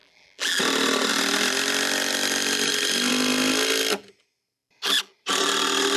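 Cordless power driver running twice in long runs, starting about half a second in and again about five seconds in, driving long screws into wooden joists. Its pitch shifts partway through each run as the load on the motor changes.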